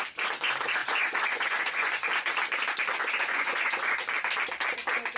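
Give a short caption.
A small group of people applauding, many hands clapping together at once; the applause starts abruptly and stays steady.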